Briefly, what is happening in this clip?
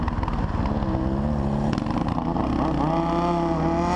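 CCM R30 supermoto's single-cylinder Suzuki engine pulling through the gears, its note rising in pitch several times with drops at the shifts.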